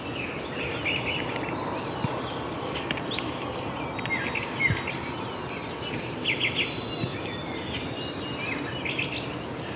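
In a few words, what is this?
wild turkey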